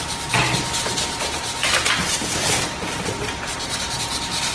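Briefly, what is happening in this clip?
Hand wet-sanding of a car's painted bumper with a sanding block: continuous rubbing strokes of abrasive on the wet paint, the first sanding stage of a spot repaint to take down the damaged area.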